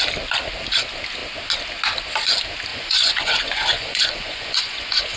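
Raw chicken cubes being mixed by hand through a yogurt and spice marinade in a bowl: wet squelches and sharp clicks, unevenly about two a second.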